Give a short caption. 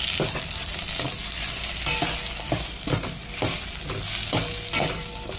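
Chopped tomatoes and green chillies sizzling in hot oil in a stainless steel pot while a metal spatula stirs them, with irregular sharp clicks and scrapes of the spatula against the pot.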